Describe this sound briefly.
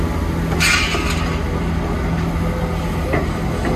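Heavy diesel construction machinery, an excavator working with a dump truck, running steadily. A few sharp clanks sound through it.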